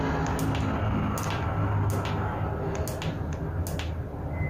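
About a dozen faint, sharp clicks at irregular intervals over a low, steady hum.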